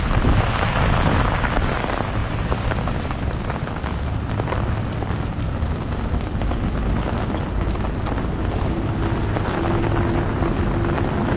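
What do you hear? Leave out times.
Heavy rain pouring in a strong wind: a dense, steady hiss over a low rumble of wind on the microphone.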